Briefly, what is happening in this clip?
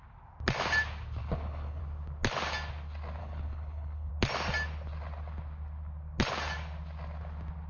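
Stainless Ruger MKII .22 LR semi-automatic pistol firing.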